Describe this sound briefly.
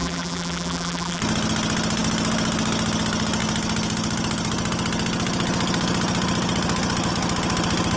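Wooden outrigger fishing boat's engine running steadily at a constant speed, a continuous drone that does not change.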